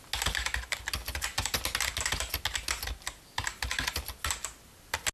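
Typing on a computer keyboard: rapid, irregular keystroke clicks that stop suddenly near the end.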